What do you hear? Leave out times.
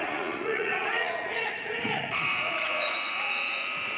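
Basketball being dribbled and bouncing on a hardwood gym floor amid players' and coaches' voices, all echoing in a large hall.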